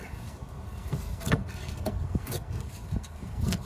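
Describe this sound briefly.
Scattered knocks, clicks and handling noises as an iguana carcass is moved and cut on a ribbed plastic truck-bed liner, over a steady low rumble.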